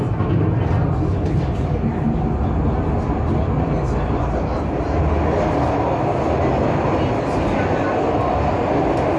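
Funicular railway car running downhill on its track, a steady rolling rumble heard inside the cabin. The noise grows fuller about halfway through, as the car runs into a covered section.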